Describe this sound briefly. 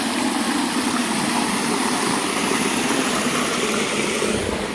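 Rushing water of a spring-fed creek's small waterfalls, growing steadily louder.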